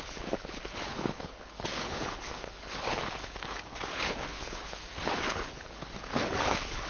Grabenstetten, Schwarze Lauter, Deutschland - Steps on snow
Deutschland, European Union